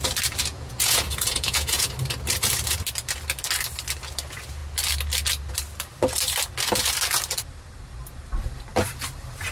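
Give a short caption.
Clear plastic packaging bags and bubble wrap rustling and crinkling under hands as an order is packed, in many short bursts.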